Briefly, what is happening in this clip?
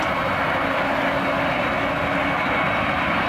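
Jet engines of a taxiing Boeing 767-300 airliner running at low thrust: a steady whooshing hiss with a faint high whine, growing slightly louder.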